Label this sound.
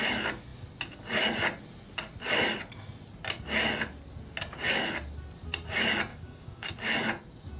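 file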